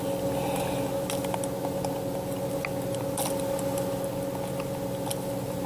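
Steady hum of a boat engine running, with scattered sharp ticks at irregular moments.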